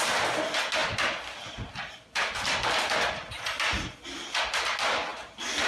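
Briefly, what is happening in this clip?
Metal wire dog crate rattling and its plastic floor pan scraping and sliding in irregular bursts as a boxer noses and paws at the bottom of the crate.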